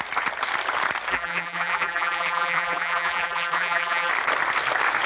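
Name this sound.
applause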